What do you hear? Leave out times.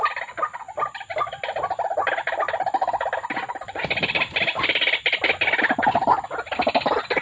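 White-breasted waterhens calling.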